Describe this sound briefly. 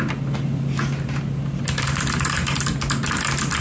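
Kailh Box White clicky mechanical keyboard switches, with their click-bar mechanism, being pressed on an unbuilt test board. First come separate key presses with short pauses.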